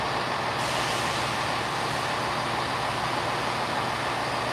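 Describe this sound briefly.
Diesel engines of a Class 158 diesel multiple unit idling at a platform, a steady rumble with a low hum.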